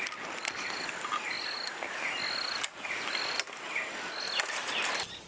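Outdoor chirping of wildlife: a short high chirp repeating about once a second, with quick falling whistled notes between, over a steady hiss.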